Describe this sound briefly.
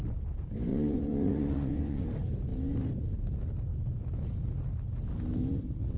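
Dirt bike engine revving up and down in repeated bursts on a trail ride, over a heavy steady rumble of wind and engine noise on the microphone.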